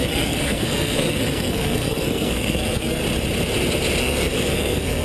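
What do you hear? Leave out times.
Racing kart's engine running hard through a lap, heard from on board the kart, its pitch wavering up and down with the throttle through the corners.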